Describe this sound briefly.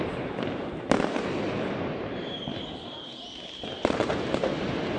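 Fireworks and firecrackers going off in the streets.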